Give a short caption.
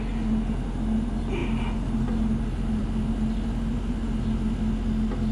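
LG 18,000 BTU ceiling-cassette air conditioner's outdoor unit running with its newly replaced compressor, a steady mechanical hum while refrigerant is charged in on the low side.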